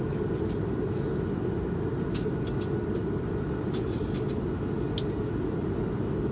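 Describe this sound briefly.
Steady cabin noise of an Airbus A220-300 in flight, heard from a window seat near the back: its Pratt & Whitney PW1000G geared turbofans and the rushing air make an even, low rumble.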